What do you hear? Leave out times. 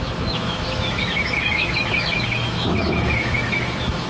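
Clunks and bangs of plastic wheelie bins being handled and loaded in the back of a box truck.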